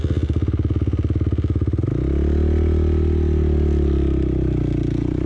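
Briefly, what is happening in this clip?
Off-road dirt bike engine pulling along a rough trail.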